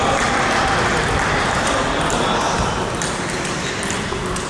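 Table tennis balls ticking on tables and bats in a large, echoing sports hall: a few scattered, faint clicks over the hall's background noise.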